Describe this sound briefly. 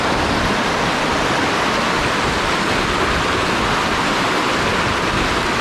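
A small high-mountain stream running: a loud, steady rush of water.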